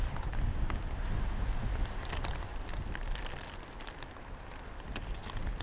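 Strong gusting wind buffeting the microphone in rain, with scattered ticks, over the distant low rumble of an Airbus A321-211's CFM56 jet engines as it waits to start its takeoff roll.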